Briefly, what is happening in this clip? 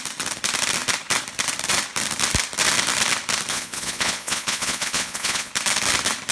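Bombshell Fountain, a consumer firework ground fountain, spraying sparks with a soft hiss.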